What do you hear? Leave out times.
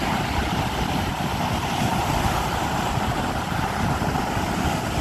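Ocean surf breaking and washing up a sandy beach, mixed with wind rushing over the microphone.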